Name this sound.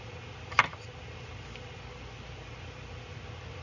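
room hum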